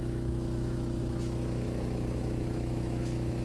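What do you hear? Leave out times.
Duromax XP18HPE 18 hp 440cc single-cylinder engine running steadily under way, driving a Mud-skipper Twister mudmotor.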